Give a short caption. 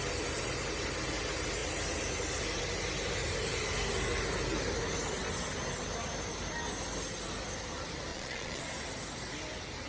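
Continuous biochar carbonization machine running: a steady mechanical noise from its motors, rotary valves and conveyors, with a faint thin high whine.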